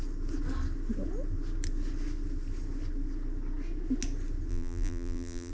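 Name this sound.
nail clippers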